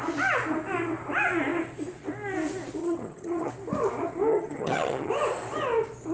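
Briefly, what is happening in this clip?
A litter of newborn puppies squeaking and whimpering, many short high cries overlapping without a break.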